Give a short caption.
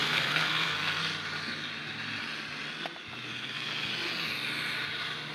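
Countertop blender running steadily, blending bananas, coconut oil, water and brown sugar into a thick cake batter.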